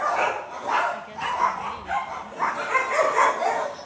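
Dogs barking repeatedly, short barks following each other two or three times a second.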